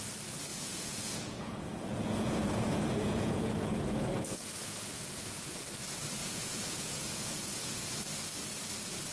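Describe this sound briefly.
Several welding arcs of an automatic cuplock scaffolding welding machine hissing and crackling together.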